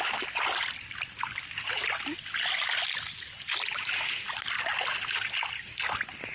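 Footsteps splashing and squelching through mud and shallow water: an uneven run of wet sloshes with scattered sharp clicks.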